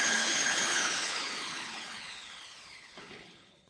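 Electric power drill running at full speed with a steady whine. About a second in it is switched off, and its pitch and loudness fall away together as the motor winds down over about three seconds.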